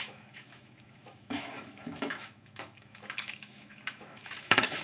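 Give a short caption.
Cardboard box and packing material of a new BMX bike being handled: irregular knocks, scrapes and crinkles.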